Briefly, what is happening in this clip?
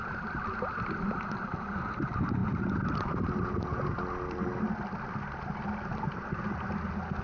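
Muffled underwater water noise picked up by a submerged camera: a steady low rumble with a hiss above it, swelling in louder surges now and then.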